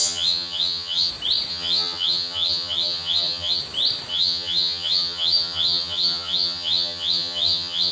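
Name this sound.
songbird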